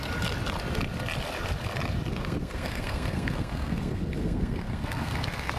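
Heavy wind rumble on the microphone over an even hiss and scattered crackle of water as a small radio-controlled speedboat runs out across choppy water. No clear motor whine stands out.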